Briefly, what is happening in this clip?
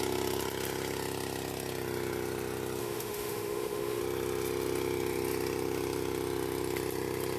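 Small engine of a Tanos motorized backpack sprayer running steadily at working speed while it sprays herbicide.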